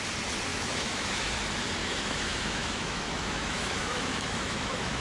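Steady hiss of rain falling on a wet city street.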